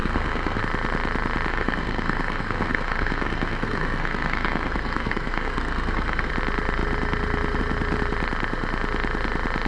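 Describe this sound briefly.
Vehicle on the move, its engine and road noise running steadily with a fast, even pulsing throb.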